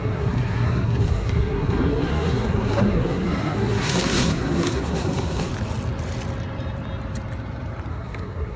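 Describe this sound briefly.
Hyundai three-axle dump truck's diesel engine idling, a steady low hum heard inside the cab.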